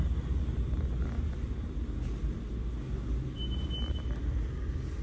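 MEI traction elevator car riding up the shaft: a steady low rumble and hum of the ride, with two short high beeps, one at the start and one about four seconds later.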